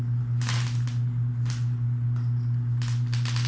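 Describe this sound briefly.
Sharp plastic clicks and clacks, about ten of them, some in quick clusters, as an action camera is handled and fitted into its plastic handlebar clip mount, over a steady low hum.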